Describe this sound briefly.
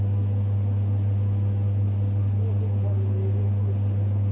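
Inside a moving ЭД9Э AC electric multiple unit: a loud, steady low electrical hum from the train's traction equipment, over the running noise of the train.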